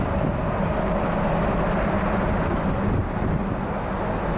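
Steady drone of a river cruise ship's engines and deck ventilation heard from the open upper deck: a constant low hum with a higher steady tone above it.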